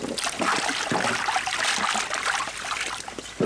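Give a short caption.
Hands washing vegetables in a large aluminium basin of water: irregular splashing and sloshing as a bundle of long beans is swished through the water and lifted out, with water running off.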